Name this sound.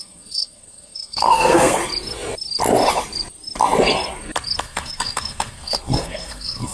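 insect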